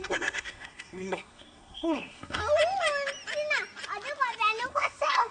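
A young child's high-pitched voice, wavering up and down without clear words.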